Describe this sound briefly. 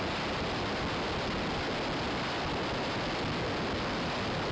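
Wind buffeting the microphone on a 21-foot Edge Marine Velocity LS jet boat running at speed, with the rush of water and engine blended into one very loud, unbroken noise.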